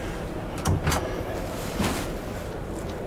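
Motorhome overhead locker door being lifted open: two sharp clicks about half a second in, a quarter second apart, then a fainter shuffle, over a steady background murmur.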